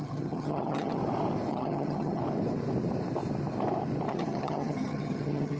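Steady rushing wind noise on the microphone mixed with the rumble of a moving road vehicle.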